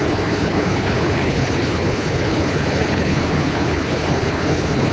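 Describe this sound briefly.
Cotton comber machinery running in a spinning mill, making a loud, steady mechanical din that holds unchanged.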